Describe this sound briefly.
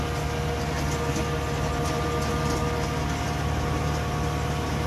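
Kubota tractor engine running steadily under load while driving a Dondi rotary ditcher, heard from inside the cab.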